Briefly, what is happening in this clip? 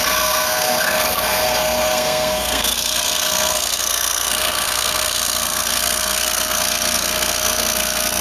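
Benchtop scroll saw running and cutting a curved outline in a thin wooden board, a steady machine noise with a constant hum.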